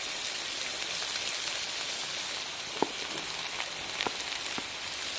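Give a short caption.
Boiled chickpeas frying in oil and masala in a metal pan, with a steady sizzle.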